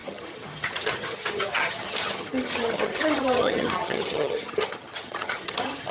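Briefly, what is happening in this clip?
Background chatter of several students talking at once, with scattered light clicks and rustles.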